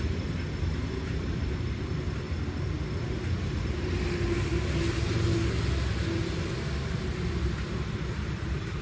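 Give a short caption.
Diesel locomotive of a freight train running nearby: a steady, low engine rumble with a hum.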